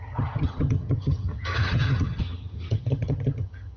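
Typing on a computer keyboard: an irregular run of keystroke clicks.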